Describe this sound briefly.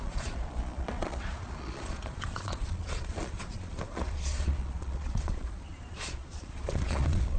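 An American hairless terrier and a Sphynx kitten play-fighting on a fabric sofa.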